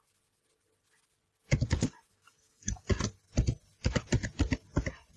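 Typing on a computer keyboard: short runs of rapid keystrokes that start after almost two seconds of quiet.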